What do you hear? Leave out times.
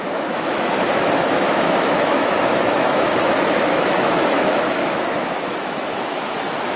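River Avon running high, a steady rush of fast water over rocks and stones.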